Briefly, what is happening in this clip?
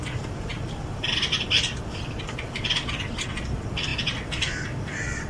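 Small birds chirping in short bursts.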